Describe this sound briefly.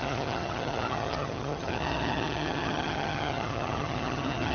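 Street ambience: a steady low rumble with faint, indistinct voices.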